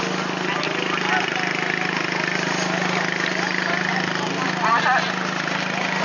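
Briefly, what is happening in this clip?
Indistinct voices of people talking at a distance, in scattered snatches, over a steady low hum that runs throughout.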